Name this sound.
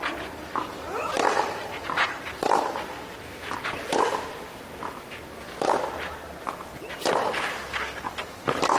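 tennis ball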